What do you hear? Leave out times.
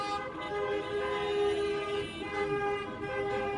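Car horns from a slow line of protest cars honking.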